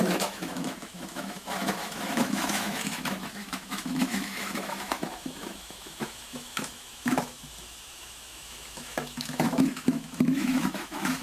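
Border collie puppies growling as they play-fight, a low held growl near the start and again from about nine and a half seconds in, with paws splashing and scrabbling on wet paving.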